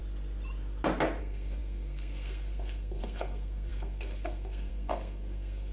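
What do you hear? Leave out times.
Wooden spatula stirring udon noodles and vegetables in a wok, with a few scattered clacks of the spatula against the pan.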